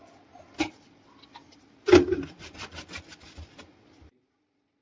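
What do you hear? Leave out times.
Clicks and knocks as red paint is poured into a plastic spray-gun paint cup and the cup is handled.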